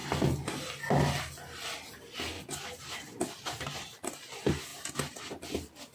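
Hands working a crumbly besan ladoo mixture of gram flour, ghee and sugar in a stainless-steel bowl: faint, irregular squishing and scraping. A few louder bumps stand out, the strongest about a second in and another a little before five seconds.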